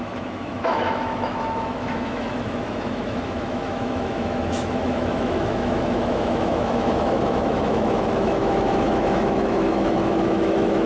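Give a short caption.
V/Line diesel locomotive and its passenger carriages passing, the train growing steadily louder as it approaches.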